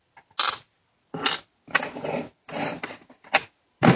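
A handful of short clicks and rustles, irregularly spaced, from small shells and beads being handled and set down on a work table.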